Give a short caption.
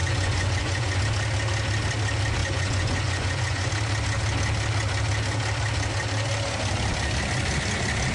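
Heavy-truck diesel engine idling steadily, loud and close.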